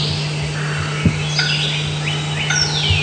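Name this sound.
wild turkey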